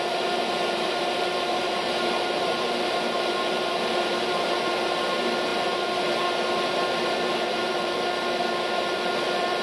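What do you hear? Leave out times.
Sullivan Palatek 50 HP rotary screw air compressor with its 480-volt electric motor running steadily: an even mechanical rush with several steady whining tones.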